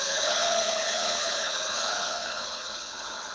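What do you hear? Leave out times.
Eachine Racer 180 tilt-rotor drone's 2205 brushless motors and propellers whining in flight. The pitch wavers slightly with the throttle, and the sound grows gradually quieter as the drone flies away.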